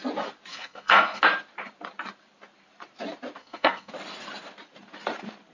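Kitchen dishes and utensils clinking and knocking as they are handled, with two sharp clinks about half a second in and lighter knocks and rustling after.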